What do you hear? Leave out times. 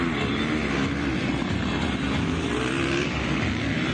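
Motocross bike engines revving up and down repeatedly as the bikes race around a dirt track.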